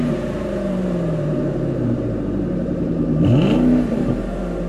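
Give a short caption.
2013 Ford Shelby GT500's supercharged 5.8-litre V8 idling steadily through its quad exhaust.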